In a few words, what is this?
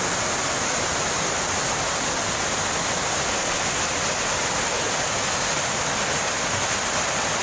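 waterfall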